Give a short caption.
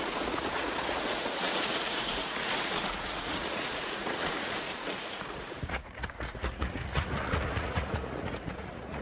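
Steady hiss of freezing rain and wind buffeting the microphone, with knocks and crunches of footsteps on icy snow.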